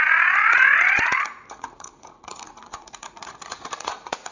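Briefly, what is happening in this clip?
Clicks and snaps of hard plastic parts as a toy train engine is folded by hand into a robot.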